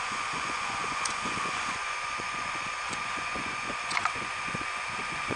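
Steady background hum with a faint fixed whine, broken by a small click about a second in and a sharp double click about four seconds in.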